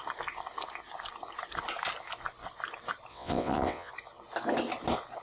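Tomato stew cooking in oil in a pan, faintly sizzling with scattered pops and crackles, a few of them louder around the middle.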